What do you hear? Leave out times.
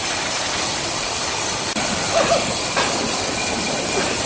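Steady hiss of sawmill workshop noise.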